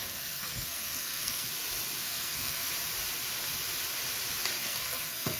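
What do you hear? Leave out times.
Grated carrot and onion sizzling in butter in a nonstick frying pan.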